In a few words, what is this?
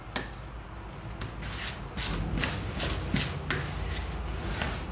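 spoon in bowl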